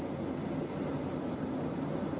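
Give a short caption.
Steady cabin noise of a Boeing 757-28A in flight, the drone of its two Rolls-Royce RB211 engines and the airflow over the fuselage, heard from a window seat.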